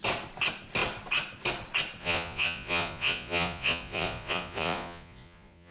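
Wooden shooting plane with a beech body and steel sole plates being run rapidly along a shooting board, its iron shaving the end of a board: about fifteen short, sharp cutting strokes, roughly three a second, stopping about four and a half seconds in.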